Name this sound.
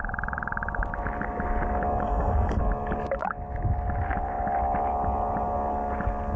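outboard motor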